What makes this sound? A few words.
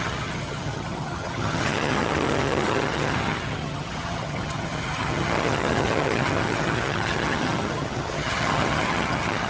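sea waves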